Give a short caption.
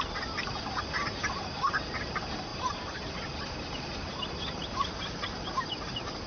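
Swamp ambience: a steady high-pitched insect drone, like crickets or cicadas.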